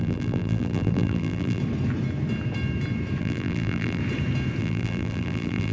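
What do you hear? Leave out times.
Freight train's last hopper cars rumbling over the crossing and rolling away, the rumble easing as the train leaves. Over it, the crossing's warning bell rings steadily with a repeating high metallic tone.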